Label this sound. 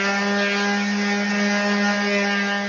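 electric sander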